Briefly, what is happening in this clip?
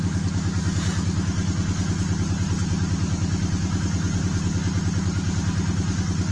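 A small engine idling steadily with a fast, even low pulse.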